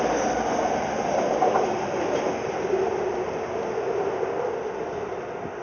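BART trains pulling out of an underground station and running off into the tunnel: a rumble of wheels on rail with a whine that slides lower, fading as they go.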